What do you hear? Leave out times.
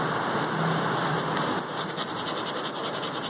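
A small cut gemstone scraped rapidly back and forth on a black abrasive stone.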